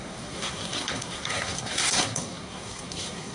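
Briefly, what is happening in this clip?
Scattered small clicks and short rustles from handling a fiber optic patch cord and its metal FC connector at the ports of a handheld OTDR.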